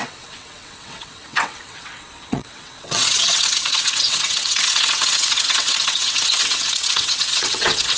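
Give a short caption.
Webfoot octopus being rubbed and rinsed by hand in a steel bowl of water, with water sloshing and splashing.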